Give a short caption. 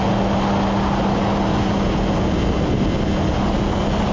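Kolb Firefly ultralight's engine and propeller droning at steady power in flight, with a rush of wind noise.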